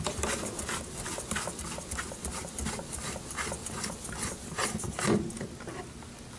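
Threaded nose cone of a Wind Monitor being unscrewed by hand: soft scraping and small clicks of the threads and fingers on the housing, with one sharper knock a little before five and a half seconds in.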